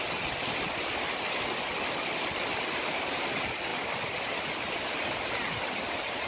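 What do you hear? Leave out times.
Fast mountain river rushing over rocks.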